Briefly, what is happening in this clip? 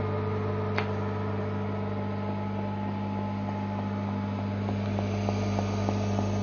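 Steady electrical mains hum with a faint higher whine from a running orbital TIG welding set.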